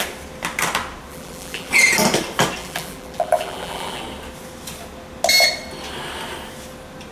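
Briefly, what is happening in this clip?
Scattered clicks and knocks of things being handled, with two short rustling stretches, over a faint steady hum.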